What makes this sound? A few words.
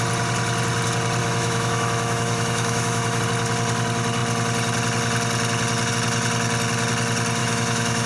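rice thresher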